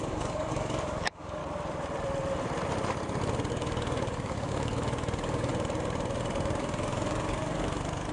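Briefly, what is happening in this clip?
Onboard sound of a 200cc go-kart engine running steadily under throttle, its pitch slowly rising and falling with speed.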